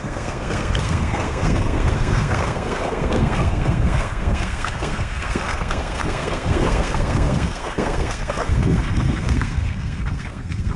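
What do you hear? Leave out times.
Wind blowing across the microphone, with irregular splashing as a dog and a person run through shallow sea water.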